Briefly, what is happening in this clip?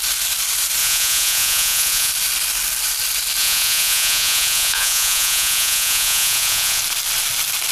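Pork fillet pieces sizzling in hot oil in a frying pan.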